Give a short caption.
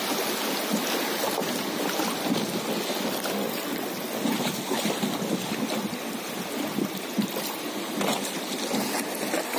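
Rushing, splashing water of shallow rapids on the Dunajec river as a wooden raft passes through.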